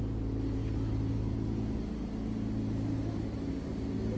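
A parked lorry's engine idling steadily, a constant low drone with an unchanging pitch.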